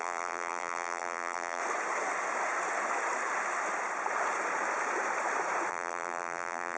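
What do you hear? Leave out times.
Shallow creek running over stones and gravel.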